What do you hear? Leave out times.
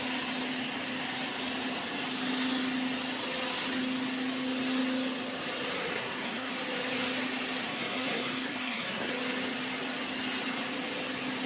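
LZ-7 straight-line wire drawing machine running.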